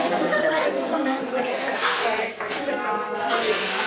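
A group of people chattering and talking over one another at once, their voices echoing in a large hall.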